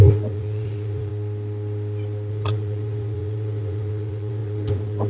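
Steady low electrical hum that cuts off about a third of half a second in. It leaves near silence with only a faint trace of the hum and two faint ticks.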